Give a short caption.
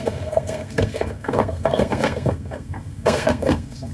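Oracle cards being handled on a board: a scattered series of light taps, clicks and brushing swishes of card on card and board.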